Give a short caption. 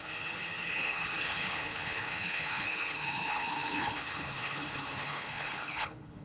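Corded circular saw cutting through a sheet of plywood, the blade running loud and steady through the cut.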